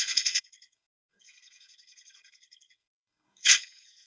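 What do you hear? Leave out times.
Woodturning tools being handled.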